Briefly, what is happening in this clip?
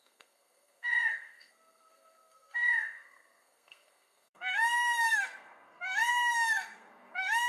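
Peacock calling.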